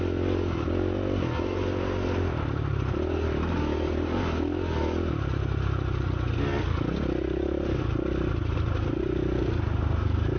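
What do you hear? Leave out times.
Dirt bike engine running under load while riding, its revs rising and falling over and over.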